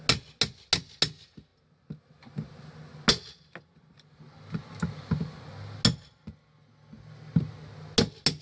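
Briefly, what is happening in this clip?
Steel hammer striking a pry bar in quick clusters of three or four sharp metallic clinks, with short pauses between, as the bar is driven in to pry open the trim of a house's overhang. A low hum runs underneath at times.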